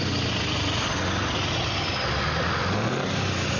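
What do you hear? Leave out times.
Heavy truck diesel engines running and revving.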